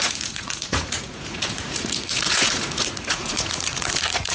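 Thin plastic wrapper crinkling and crackling irregularly as a small penguin eraser toy is handled and taken out of it.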